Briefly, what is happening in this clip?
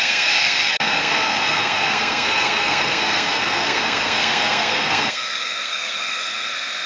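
F-35 fighter jet's engine running: a steady rush with several high, steady whining tones on top.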